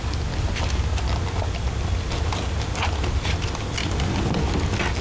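Soft rustling and a few faint clicks as newborn puppies are handled, over a low steady hum.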